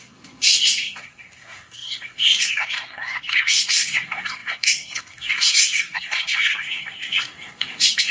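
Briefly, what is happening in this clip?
A male budgerigar warbling to its reflection in a mirror: a nonstop stream of chatter laced with quick squawks and sharp clicks, with only brief lulls.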